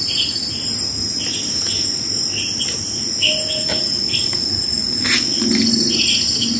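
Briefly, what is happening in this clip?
Night-time chorus of crickets and other insects in tropical forest.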